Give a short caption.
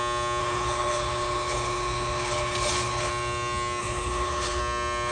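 Corded electric hair clippers running with a steady buzzing hum while lining up the hairline.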